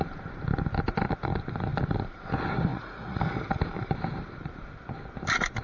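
Scraping and clicking from gear being handled, with a louder, sharper scrape about three-quarters of the way through.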